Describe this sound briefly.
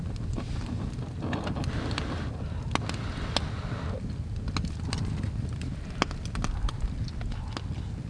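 Wood campfire crackling, with many scattered sharp pops over a steady low rumble.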